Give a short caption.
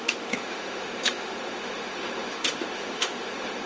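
Scattered sharp crackles and light taps, about nine in all and spaced irregularly, from handling the aluminium foil around burritos and a cardboard burrito box, over a faint steady hum.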